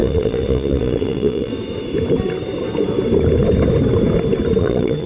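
Underwater sound picked up through a dive camera's housing: a muffled, churning rumble with bubbling and small clicks, over a steady high whine.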